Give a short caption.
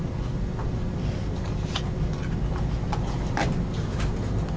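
Panini Donruss basketball trading cards being flipped through by hand: card stock sliding and flicking against the stack in faint, scattered clicks.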